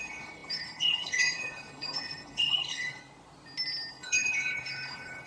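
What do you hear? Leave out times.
Wind chimes ringing.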